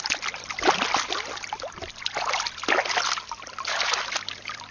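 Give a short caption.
Irregular splashing and trickling of shallow river water as hands scoop and pour water over a large fish lying on a rock in the current.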